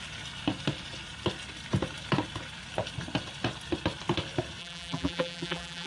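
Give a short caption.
A black plastic spoon stirring and scooping chunks of meat and boiled egg in a non-stick pot of Ofada stew: irregular clicks and knocks of spoon against pot.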